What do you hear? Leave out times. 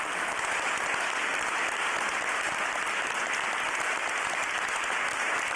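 Concert audience applauding with steady, dense clapping.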